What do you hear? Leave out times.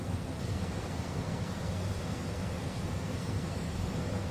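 Steady low rumble and hiss of an Airbus A320 full flight simulator's cockpit, the simulated aircraft noise running evenly with no change.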